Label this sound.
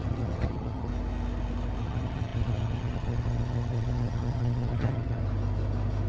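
truck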